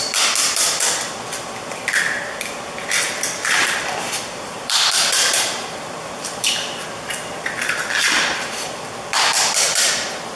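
Eggs being tapped to crack their shells for cake batter: sharp little taps, in three quick runs of several knocks each (near the start, about halfway, and near the end), with single taps in between.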